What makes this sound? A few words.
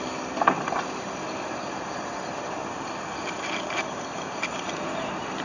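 insects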